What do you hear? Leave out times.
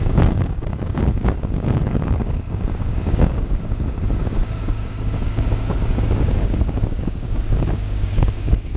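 Wind buffeting the microphone of a camera mounted on a moving motorcycle, over the noise of the bike running at road speed. The level rises and falls unevenly with the gusts.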